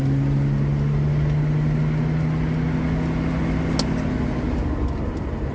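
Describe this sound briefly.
1981 Mercury Capri's 200 cubic-inch inline-six, heard from inside the cabin, pulling up to speed with road and wind noise underneath.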